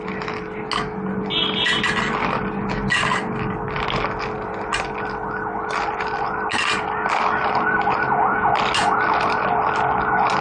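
Ice cubes clinking and knocking in scattered clicks as they are tipped from a steel bowl into a glass jug of blended cucumber juice. From about six and a half seconds in, a fast-wavering, siren-like tone runs underneath.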